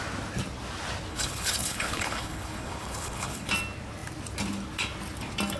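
Scattered light clicks, clinks and rustles of objects being handled, with one sharper knock about four and a half seconds in.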